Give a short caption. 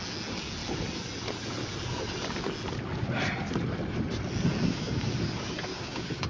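Wind buffeting the microphone over the wash of the sea around a small open boat.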